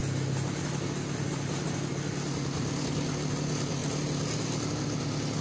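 KisanKraft two-stroke brush cutter engine running steadily.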